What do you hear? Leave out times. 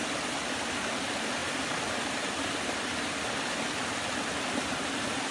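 A small woodland stream spilling over low rocky cascades, a steady, even rush of water.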